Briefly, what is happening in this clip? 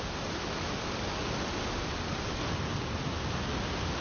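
Steady rushing noise of water pouring through the failed Folsom Dam spillway gate.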